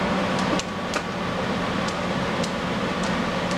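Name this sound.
mahjong tiles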